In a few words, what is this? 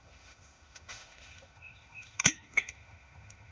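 clinks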